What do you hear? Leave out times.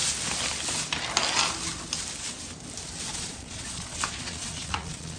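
Rustling of artificial Christmas tree branches and light-string wire as a string of LED lights is threaded through them, with a few faint clicks.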